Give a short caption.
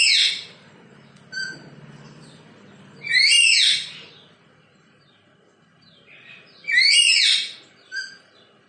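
Black-capped lory calling.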